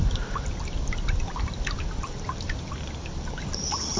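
Shallow creek water trickling faintly over pebbles, with small scattered bubbling plinks.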